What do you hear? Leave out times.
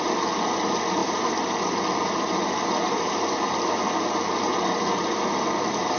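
Hoover Optima OPH714D washing machine's water inlet valve open, with water rushing steadily into the machine to fill for the pre-wash after load sensing.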